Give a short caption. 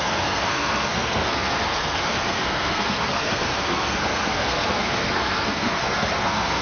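Small waterfall spilling over a rock ledge into a shallow pool: a steady, even rush and splash of falling water.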